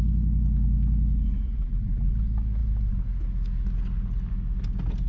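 Vehicle engine and tyres making a steady low rumble, heard inside the cab while driving slowly over a dirt lot. A few short clicks come near the end.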